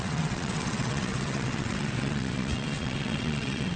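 Busy road traffic: a steady hum of engines and tyres, with a faint high-pitched steady tone coming in close to three seconds in.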